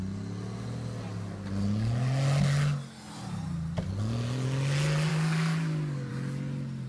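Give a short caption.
Off-road SUV engine revving hard under load in two long surges, rising and falling in pitch, as it claws up a steep rutted slope.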